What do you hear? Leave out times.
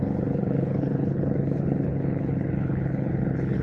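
An engine running steadily at constant speed, a low even drone that neither rises nor falls.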